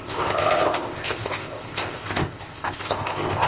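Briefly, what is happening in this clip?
Electric domestic sewing machine stitching through nylon webbing in short runs while backstitching, its motor whine rising and falling as it speeds up and slows down, with sharp clicks between the runs.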